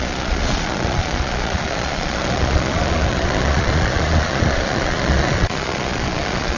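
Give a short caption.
Steady rushing of a rocky mountain river and stream.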